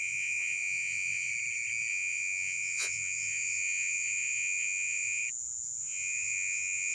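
Chorus of night insects trilling steadily at a few high pitches; the lowest trill stops for about half a second near five and a half seconds in. A single light click about two and a half seconds in, and the sound cuts off suddenly just before the end.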